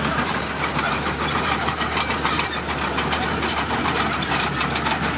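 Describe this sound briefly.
Diesel dump truck engine running steadily while the truck raises its tipper bed to unload red gravel, with scattered small clatters of stones.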